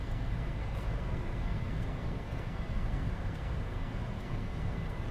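Steady flight-deck noise of a Boeing 747-400 freighter climbing out: a low rumble of airflow and engines under an even hiss, with a faint steady high tone running through it.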